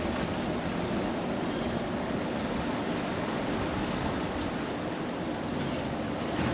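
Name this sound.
ship wake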